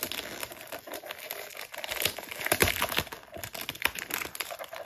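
Clear plastic film wrap crinkling and crackling as fingers pick at and peel it off a perfume box, with irregular small crackles and tearing sounds.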